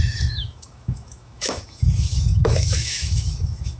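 A folding knife blade slicing through the tape and cardboard of a small box, a short scraping cut, then two sharp clicks as the box and knife are handled, over a low rumble.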